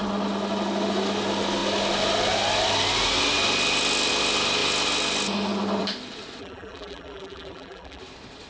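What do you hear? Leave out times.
Power grinder grinding into a piece of a broken zinc-alloy pot handle to expose bare metal.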